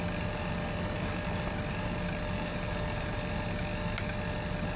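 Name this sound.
insect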